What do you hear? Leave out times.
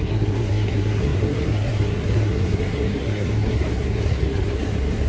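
Combine harvester running steadily while cutting wheat, heard from inside the cab: a constant low engine and machinery rumble.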